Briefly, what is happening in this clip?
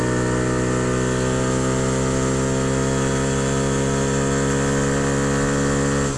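Honda Grom's single-cylinder engine under full throttle.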